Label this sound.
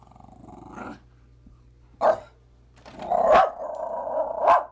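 dog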